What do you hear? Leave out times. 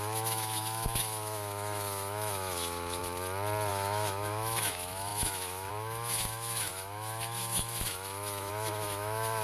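Backpack brush cutter engine running hard, its pitch swinging up and down again and again as the Stamvick blade bites into thick grass and ferns. Scattered sharp ticks come from stalks and debris striking the blade.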